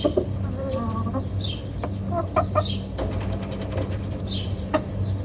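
Domestic chickens clucking softly a few times, with a high chirping call repeated about every second and a half and a steady low hum underneath.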